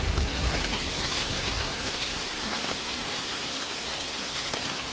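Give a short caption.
Steady heavy rain falling.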